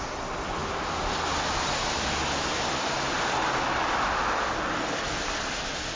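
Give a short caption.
Automatic car wash running: a steady rush of water spray and machinery.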